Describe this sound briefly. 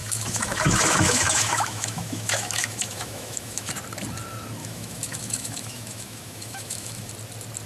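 Knocks and clatter of gear being handled on a bass boat.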